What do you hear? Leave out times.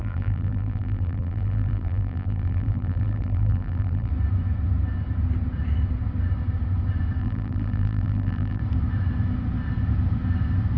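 Canadian Pacific diesel freight locomotives approaching and passing, their engines running in a low, steady drone that grows steadily louder as the train nears.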